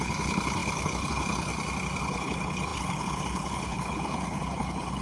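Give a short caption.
A bulldozer's diesel engine running steadily, with motorcycles passing by.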